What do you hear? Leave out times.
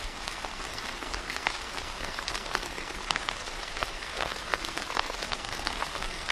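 Steady rain falling, with many separate drops heard as small ticks over an even hiss.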